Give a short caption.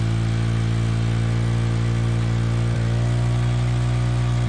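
Honda Eterno scooter engine idling.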